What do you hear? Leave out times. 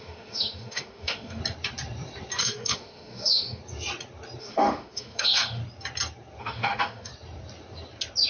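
Scattered clicks and light knocks of small metal fittings and hand tools being handled while the injection pump's fuel return line is fitted.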